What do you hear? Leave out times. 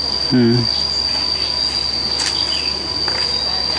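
A steady high-pitched insect drone.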